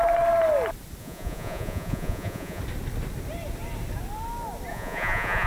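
Soccer players screaming and shouting in celebration after a goal, high-pitched with a long held cry, cut off abruptly about a second in. Then quieter open-field sound with a few faint distant calls, voices building again near the end.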